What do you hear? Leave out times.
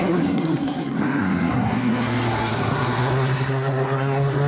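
A pack of compact stock cars racing past on an asphalt oval, their engines running hard.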